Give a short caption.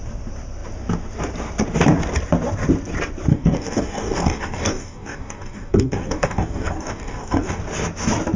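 Packaging crinkling and rustling as a new computer power supply is taken out of its box and handled, with many short clicks and knocks throughout.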